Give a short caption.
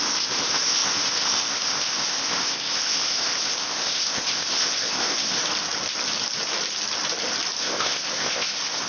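Heavy rain falling steadily on foliage, tile roofs and a wet road: a dense, even hiss full of close, fine drop patters.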